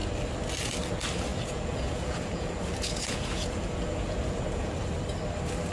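Knife cutting through pandan leaves: a few short, crisp snaps, a cluster about a second in and another about three seconds in, over a steady background hiss.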